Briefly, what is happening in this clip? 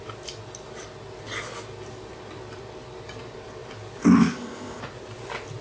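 A person eating quietly: faint clicks and chewing over a steady low hum.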